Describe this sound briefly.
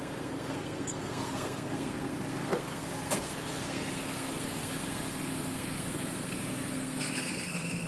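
Ford pickup truck's engine running under load as it backs a seaplane on a float cradle down a launch ramp, its pitch stepping up and down with the throttle several times.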